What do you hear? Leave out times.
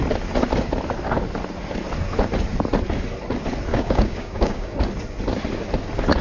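Mountain bike clattering and rattling over a rough, rocky trail, with many irregular knocks and a steady low buzz that comes and goes.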